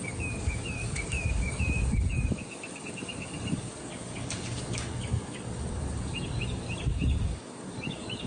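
Small birds chirping with quick repeated calls and short trills, over a low rumble that swells twice.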